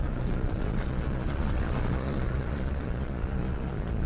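Steady wind rush and road noise while riding an electric scooter at about 36 km/h among traffic: an even hiss over a heavy low rumble, with no engine note.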